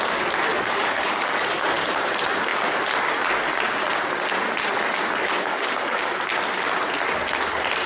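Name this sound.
applause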